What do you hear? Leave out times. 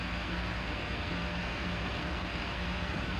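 Steady room tone: an even hiss with a low hum, unchanging throughout, with no distinct events.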